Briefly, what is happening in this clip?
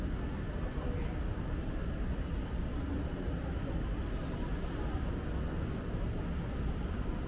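Steady shopping-mall background noise: a low rumbling hum with no distinct events.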